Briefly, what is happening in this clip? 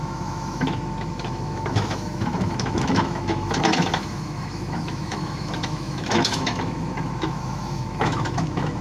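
JCB 3DX backhoe loader's diesel engine running steadily with a high whine, while the backhoe bucket digs and scrapes through soil.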